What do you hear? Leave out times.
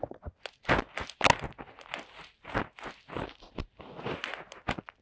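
Fingertips rubbing and scratching in the silicone ears of a DuoPop 2.0 binaural microphone for finger ear-cleaning ASMR: a close, irregular run of crackling scrapes and rustles.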